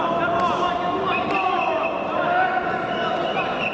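Crowd of spectators shouting and calling out at once, many voices overlapping and echoing in a large sports hall, with two short sharp knocks about half a second and one and a half seconds in.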